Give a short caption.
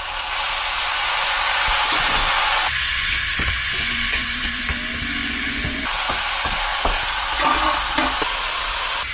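Rehydrated dried Korean zucchini slices sizzling with a steady hiss as they are stir-fried in a frying pan, with cooking chopsticks clicking against the pan several times.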